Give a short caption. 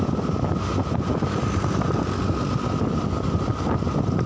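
Honda Verza 150's single-cylinder engine and road noise heard from the rider's seat as the motorcycle rides through town traffic.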